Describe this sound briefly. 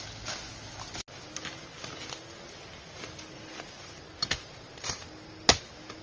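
Dry bamboo leaves and stalks rustling and crackling as a person pushes through bamboo undergrowth picking bamboo shoots.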